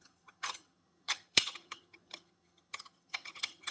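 Short, sharp plastic clicks and taps from handling the NexiGo Aurora Pro projector's remote control, with one louder click about one and a half seconds in and a quick run of clicks near the end.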